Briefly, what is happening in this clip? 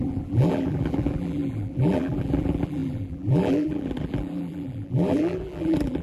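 Porsche 911 Carrera 4S (991) 3.8-litre flat-six being revved while parked, heard from behind the exhaust tips.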